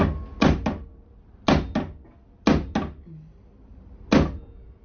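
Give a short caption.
Ball-peen hammer striking a hand-held metal tool set against a car's door-mirror mount, knocking the mirror off: about a dozen sharp metallic blows at an uneven pace, often in quick pairs, each with a brief ring.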